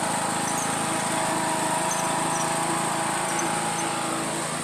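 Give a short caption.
John Deere riding lawn mower's engine running steadily under load while towing a rider on a sled through mud, growing louder and quieter as the mower moves about.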